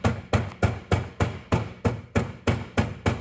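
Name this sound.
mallet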